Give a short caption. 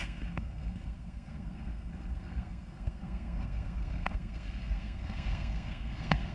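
Wind buffeting the camera's microphone with a steady low rumble, broken by a dozen or so sharp clicks scattered through it.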